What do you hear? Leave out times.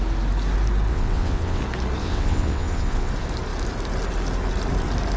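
Wind buffeting the microphone and tyres hissing on wet pavement during a ride on a Kaabo Mantis King GT electric scooter, with no motor sound standing out.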